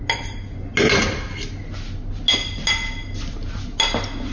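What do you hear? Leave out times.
A fork clinking against a cooking pot and plate while oxtails are served: about seven sharp clinks, several ringing briefly.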